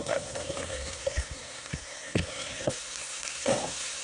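Onions and garlic frying in a pan with a low steady sizzle, as sliced mushrooms and green pepper are tipped in from a plastic bowl and moved with a wooden spoon. About half a dozen sharp knocks and clicks sound over the sizzle.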